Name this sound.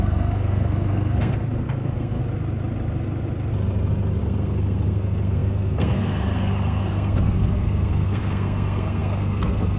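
truck engine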